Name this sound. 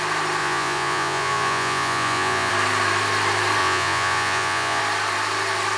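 motorcycle engine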